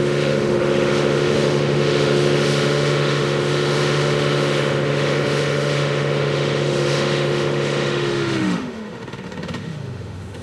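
A small engine on a home-built hovercraft running at a steady speed, then shut off about eight seconds in, its note sliding down as it runs down and leaving a much quieter background.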